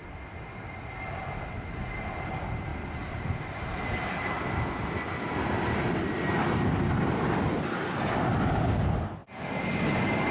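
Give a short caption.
Airbus A320-232's twin IAE V2500 turbofan jet engines running at high power, a whine over a rushing roar.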